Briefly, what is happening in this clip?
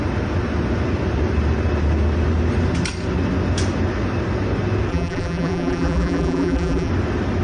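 Amtrak San Joaquin train's bilevel passenger coaches rolling slowly past the platform with a steady rumble and low hum.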